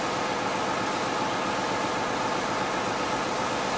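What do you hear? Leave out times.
A crane's engine running steadily at idle, a constant hum with a noisy edge and no change in pace.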